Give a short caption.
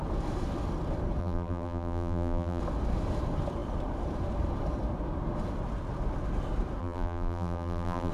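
Steady engine and road noise of a moving car, heard from inside the cabin.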